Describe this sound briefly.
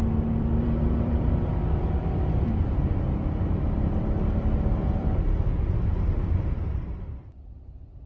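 2017 Nissan Maxima's 3.5-litre V6, heard from inside the cabin.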